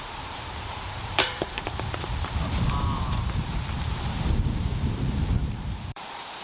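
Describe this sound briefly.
Wind buffeting the microphone in gusts, a low uneven rumble that swells and fades.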